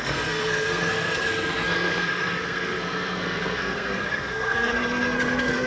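A steady engine hum over a noisy background, with another steady tone joining about four and a half seconds in.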